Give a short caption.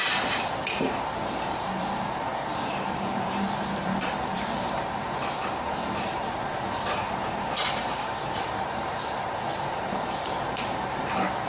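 Vinyl electrical tape being pulled off its roll and wrapped around a spliced wire, in short scattered rips, with small clicks and rustles of wires being handled.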